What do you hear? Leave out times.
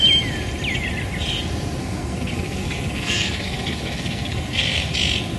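Wild birds calling in a spring wetland: many short, falling chirps and a few brief whistles, over a steady low background rumble.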